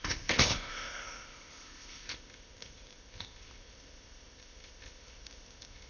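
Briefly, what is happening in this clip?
Small metal RC car parts being handled and fitted by hand: scattered light clicks and taps.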